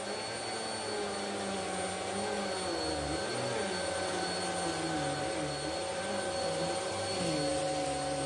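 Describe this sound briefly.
Bissell upright vacuum cleaner running on carpet, a steady motor whine with a lower pitch that wavers as it is pushed back and forth.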